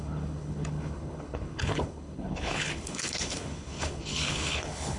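Soft rustling of a book's paper pages being handled, in two short stretches, one about a third of the way in and one near the end, with a few light clicks. A faint low hum runs underneath.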